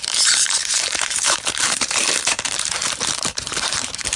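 Foil wrapper of a Panini Prizm trading-card pack being torn open and crinkled by hand: a dense, crackling rustle with many sharp snaps.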